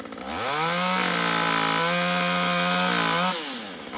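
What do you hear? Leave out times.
Two-stroke chainsaw idling.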